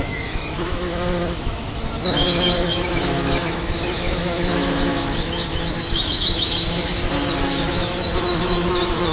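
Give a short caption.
Bees buzzing.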